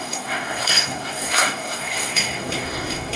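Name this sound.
clinking objects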